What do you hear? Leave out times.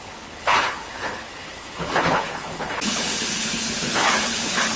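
Steam hissing steadily from a GNR N2 0-6-2 tank locomotive standing in steam.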